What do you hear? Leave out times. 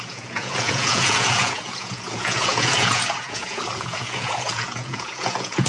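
Icy water sloshing and swirling in an ice-bath tub as a man steps in and lowers himself into it, coming in repeated swells, over a steady low hum.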